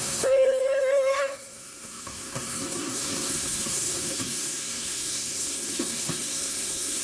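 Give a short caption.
Narrow-gauge steam locomotive hissing steam.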